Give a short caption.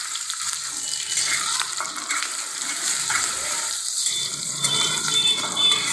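Sliced onions frying in hot mustard oil in a kadai, a steady sizzle, with a steel ladle scraping and clinking against the pan as they are stirred.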